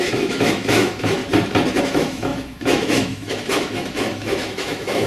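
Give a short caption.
Painting knife spreading oil paint across a stretched cotton canvas.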